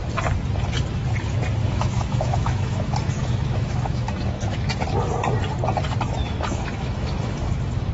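Pit bull chewing and tearing at a whole raw chicken, with irregular wet clicks and snaps as its jaws work the meat.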